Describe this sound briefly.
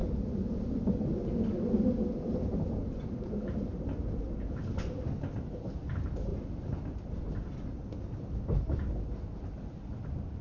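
Low, steady rumble of an Alstom X'Trapolis electric suburban train heard from inside while running.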